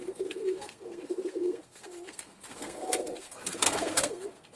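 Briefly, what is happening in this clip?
Pakistani highflyer pigeons cooing over and over in their loft.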